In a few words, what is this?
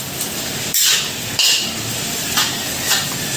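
spatula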